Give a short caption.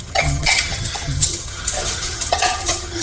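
Silicone spatula scraping condensed soup out of a tin can into a pot: a few faint, irregular clicks and scrapes of spatula against can.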